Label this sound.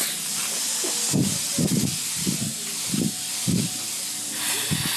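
aerosol spray can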